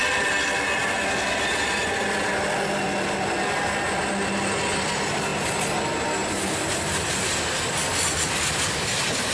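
A freight train passing close by: G class diesel-electric locomotive G539 and the 81 class locomotives behind it run past with their engines working. About six or six and a half seconds in, the engine note gives way to the steady rolling rumble of grain hopper wagons on the rails.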